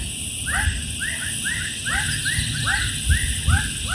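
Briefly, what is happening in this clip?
Animals calling at dusk.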